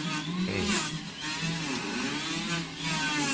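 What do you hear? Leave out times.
A small petrol engine running loudly, its pitch rising and falling over and over as it revs up and down.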